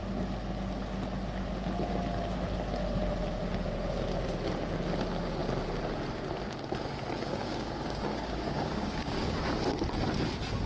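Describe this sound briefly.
Solid-axle-swapped 2001 Nissan Xterra driving slowly over loose gravel, its engine running steadily and tyres rolling on rock.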